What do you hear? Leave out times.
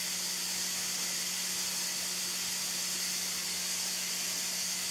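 Baker Blue Streak 3650E bandsaw mill with its 50 HP motor running steadily: a constant hum under a high hiss.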